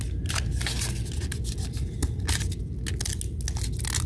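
Crinkling and crackling of a foil baseball card pack as it is picked out of the box and handled, with short, irregular crackles throughout; near the end the top seam of the wrapper starts to be pulled open.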